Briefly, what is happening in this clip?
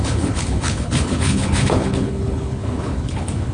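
Chef's knife slicing thin rounds off a whole apple on a wooden cutting board: the blade rubbing through the flesh.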